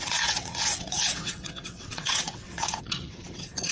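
A mouthful of popcorn being chewed, with irregular short crunches.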